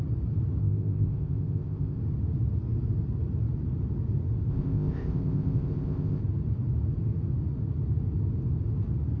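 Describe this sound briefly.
Steady low rumble of cabin noise inside an Airbus A350-900 airliner on approach: airflow over the fuselage and its Rolls-Royce Trent XWB engines, unchanging throughout.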